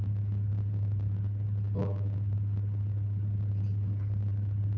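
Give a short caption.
Steady low electrical hum on a video-call microphone line.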